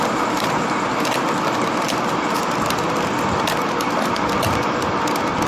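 Plastic Rubik's cube layers being twisted by hand, giving sharp, irregular clicks several times over a steady background hiss.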